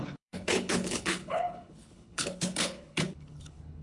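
A hummed beat cuts off, then come several short, sharp rips of packing tape being pulled off the roll, in quick clusters.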